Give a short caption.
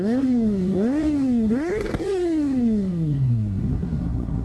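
2002 Honda Hornet 600's inline-four engine, breathing through a Danmoto GP Carbon aftermarket exhaust, idling and being blipped.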